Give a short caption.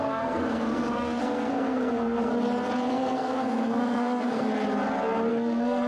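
Moto2 racing motorcycles with Triumph 765 cc three-cylinder engines lapping past at race pace, several heard at once. Their engine notes fall in steps as they downshift into the corner and rise again as they accelerate through the gears on the way out.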